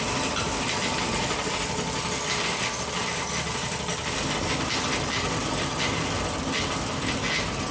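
Bicycle wheel spinning on a stand: a steady hiss with a light click now and then.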